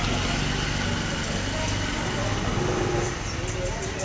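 Street background: a low, steady engine rumble, like a vehicle idling nearby, with faint indistinct voices over it.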